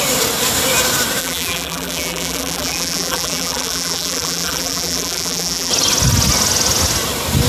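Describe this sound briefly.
Honeybees buzzing as they fly in and out around a hive entrance, their hum rising and falling as individual bees pass.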